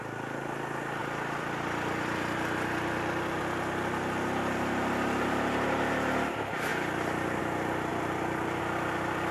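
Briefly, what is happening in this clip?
Yezdi Roadster's single-cylinder engine pulling the bike uphill, its note rising in pitch.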